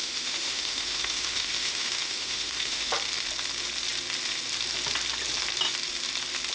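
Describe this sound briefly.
Chopped bell peppers and onions sizzling in hot oil in a cast-iron skillet: a steady frying hiss with faint crackles.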